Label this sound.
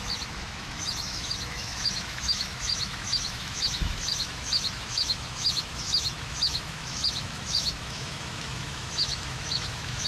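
bird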